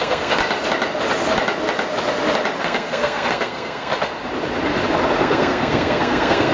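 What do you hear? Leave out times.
Kintetsu 8600-series and 8400-series electric train running through the station, wheels clacking over the rail joints.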